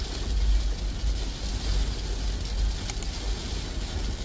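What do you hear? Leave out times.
Car cabin noise while riding in the rain: a steady low rumble with an even hiss over it.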